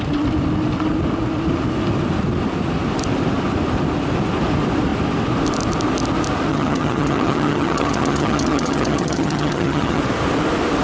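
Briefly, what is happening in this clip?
Wind rushing over the microphone and tyre noise of a mountain bike coasting fast down a concrete road.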